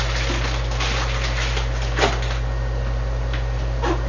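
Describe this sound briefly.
Kitchen handling noises.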